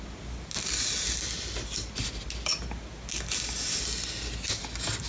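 X-Acto hobby knife drawn along a steel straight edge, scoring foam board about halfway through: faint scratchy cutting strokes with a few sharp clicks between them.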